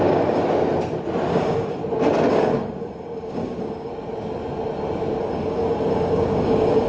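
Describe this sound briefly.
1928 Peter Witt streetcar heard from inside while running on its rails: a steady rumble under a continuous hum, with a few sharp clacks from the wheels.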